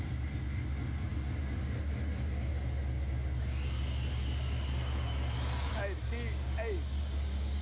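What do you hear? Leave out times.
Car engine idling steadily throughout.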